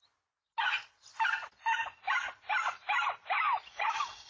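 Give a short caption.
Dog barking.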